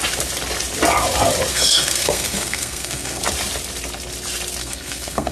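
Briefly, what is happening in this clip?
Tomato sauce faintly sizzling and bubbling in a skillet still hot from the burner, with scattered small clicks and taps.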